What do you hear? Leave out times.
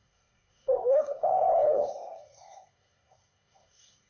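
Spotted dove cooing. One phrase ends just as the sound begins.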